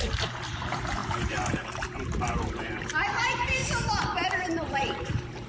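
Indistinct, distant voices, a high voice most plain from about two and a half seconds in, over a low steady hum and low rumble.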